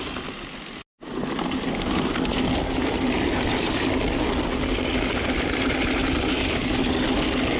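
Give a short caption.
Mountain bike descending a gravel forest trail at speed: steady tyre and trail noise with wind on the microphone and an occasional sharp knock.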